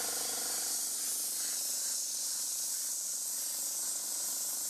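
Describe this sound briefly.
Sandblasting: a blast gun fed from a pressure pot hissing steadily as sand and compressed air stream onto a metal tractor hood.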